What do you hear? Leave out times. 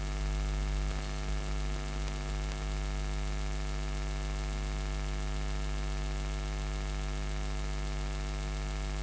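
Steady electrical mains hum.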